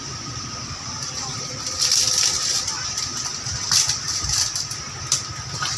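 Footsteps crunching and rustling through dry, dead palm fronds and twigs, a few crackling steps about two and four seconds in, over a steady high-pitched drone.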